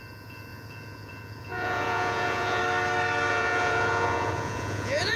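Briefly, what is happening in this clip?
A railroad crossing bell dings in an even, rapid rhythm while an approaching Canadian Pacific freight train blows its horn.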